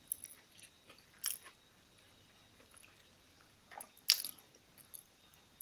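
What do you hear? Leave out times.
A person chewing food: scattered soft mouth clicks and crunches.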